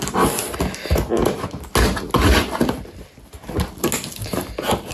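Irregular knocks, scrapes and rustles of hands working at a cardboard box to get it open, with one sharper knock about two seconds in and a short quiet gap after it.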